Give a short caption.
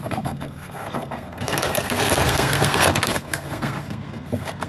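Peel-and-stick wallpaper being laid into a wooden drawer: the paper and its backing crinkle and rustle as the backing is peeled away, and a hand rubs and smooths the paper flat, in irregular stretches of rustling and scraping.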